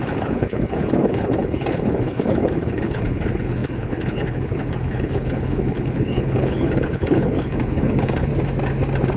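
Pickup truck driving on a dirt track, heard from its open load bed: a steady low engine hum under rough, rumbling road and wind noise.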